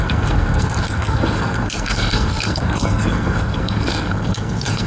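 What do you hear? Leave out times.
Close-miked eating: biting and chewing a braised pork trotter, with frequent short, sharp mouth clicks.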